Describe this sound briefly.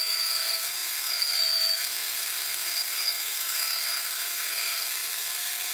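Belt sander running steadily while a piece of spruce is sanded against its belt, a hiss of abrasive on wood with a high whine that wavers slightly as the wood is pressed and moved.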